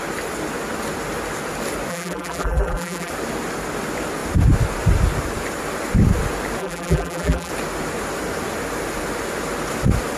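Several short, dull low thumps from a person eating at a table, over a steady background hiss. The thumps cluster about halfway through.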